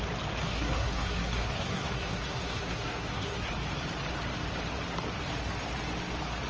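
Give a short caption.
Small woodland brook trickling and running steadily.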